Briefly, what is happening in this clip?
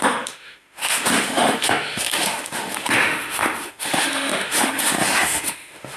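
Cardboard parcel being opened.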